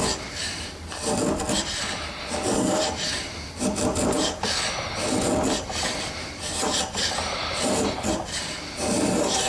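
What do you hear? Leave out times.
A homemade, gently curved Japanese Saya chisel paring a block of padauk by hand.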